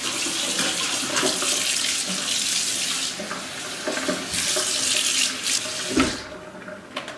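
Kitchen faucet running water into the sink basin as it is rinsed out, the stream splashing on the basin; the water cuts off about six seconds in, followed by a few faint knocks.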